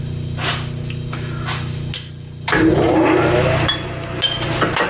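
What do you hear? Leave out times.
South Bend metal lathe: the motor hums while the belt is shifted with a few clicks and knocks.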